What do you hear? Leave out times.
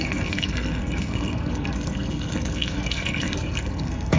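Hot water poured from a kettle onto an upturned plate in a pot of stuffed vine leaves, a steady splashing pour filling the pot.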